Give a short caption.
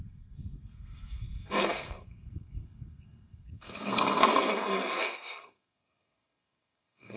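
Loud snoring.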